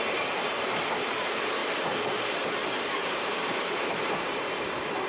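Steady running noise of the Sagano Scenic Railway sightseeing train's wheels on the rails, heard from aboard a moving carriage.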